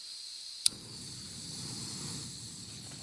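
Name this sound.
camp stove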